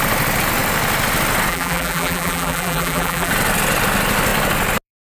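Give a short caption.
An engine running steadily with a fine, even flutter.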